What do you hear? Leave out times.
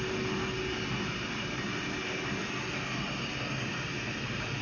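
Automatic napkin tissue folding machine (XY-OQ-7000A) starting up.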